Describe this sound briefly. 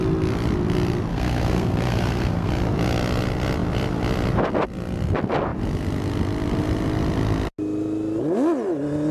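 Motorcycle engines running and revving, their pitch rising and falling.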